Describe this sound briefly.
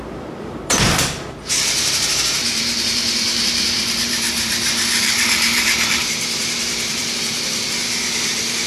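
Vaterra Slickrock RC rock crawler driving across a tile floor.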